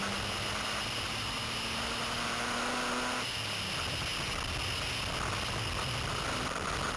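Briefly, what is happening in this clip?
Six-cylinder dirt-track race car's engine heard from inside the car.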